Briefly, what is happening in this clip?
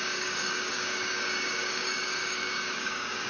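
Handheld electric air pump running steadily as it blows air into an inflatable vinyl paddling pool, its motor hum rising slowly in pitch.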